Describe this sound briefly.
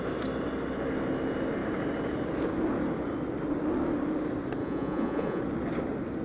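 Road and wind noise from a moving scooter in traffic.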